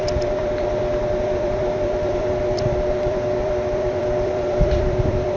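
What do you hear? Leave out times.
Steady mechanical hum holding two constant tones over an even hiss, like a fan or air-conditioning unit.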